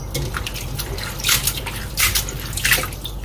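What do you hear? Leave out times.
Water dripping and splashing as hands swish, rub and lift handfuls of bean sprouts in a stainless steel bowl of water, with several short splashes.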